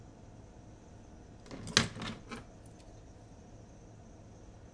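Paper planner pages being handled and shifted on a desk: a short cluster of clicks and rustling about two seconds in, the first click the loudest, followed by two smaller ones.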